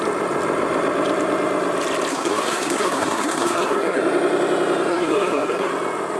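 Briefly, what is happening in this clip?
Radio-controlled Komatsu wheel loader model running.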